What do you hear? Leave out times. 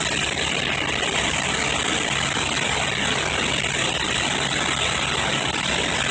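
Helicopter in flight, heard from inside the cabin: the engine and rotor make a loud, steady drone with a constant low hum.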